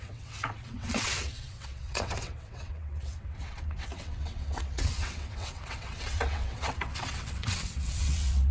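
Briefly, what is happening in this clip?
Large sheets of folded poster paper in a photobook being unfolded and smoothed by hand: irregular rustling and crinkling with a few sharp paper crackles, over a steady low hum.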